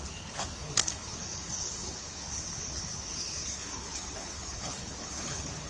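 Outdoor insect chorus, a steady high-pitched chirring, with a short sharp click about half a second in.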